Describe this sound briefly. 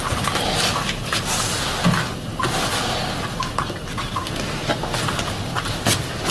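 Hands handling a paper-wrapped cylindrical firework at a workbench: paper rustling and twine being pulled and knotted around the casing, with many small clicks and taps.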